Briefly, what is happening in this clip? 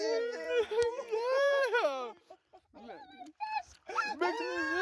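High-pitched, wordless squealing of excitement from a person's voice: two long held cries that swoop up and down.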